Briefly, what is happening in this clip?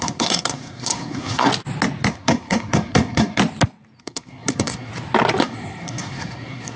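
Hand hammer striking steel on an anvil in quick runs of light blows with short pauses between them, some blows leaving a brief metallic ring: a steel ring being punched and hammered flat.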